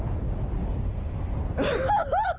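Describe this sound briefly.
Wind buffeting the microphone, a steady low rumble.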